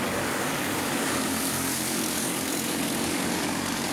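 Several quarter midget race cars' small single-cylinder four-stroke engines running at speed on the track, a steady drone with no break.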